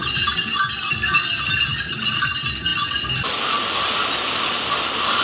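Many small bells hanging from a pilgrim's kanwar pole jingling as it is carried along. About three and a half seconds in, this gives way to the steady hiss of heavy rain.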